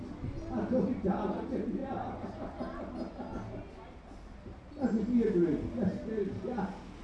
berlin, bürknerstraße: eckkneipe - the city, the country & me: pub
senior dancing at an old school pub
the city, the country & me: may 2008
21 August 2008